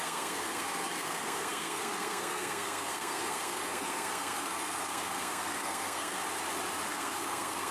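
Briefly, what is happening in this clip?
Crown Sumo tracked combine harvester running steadily as it cuts and threshes rice, its engine and machinery making one even, continuous noise.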